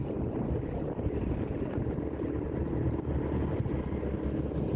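Steady rush of wind on the microphone from a moving motorbike ride, with a small motor scooter engine running steadily underneath.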